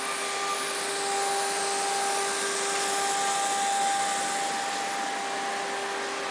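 Industrial machinery running steadily: a constant whirring hum with several steady whining tones over it.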